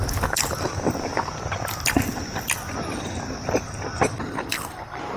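Close-up eating by hand: scattered wet clicks and smacks of chewing, and of fingers working chicken and rice in curry. A faint steady high tone runs behind for most of it.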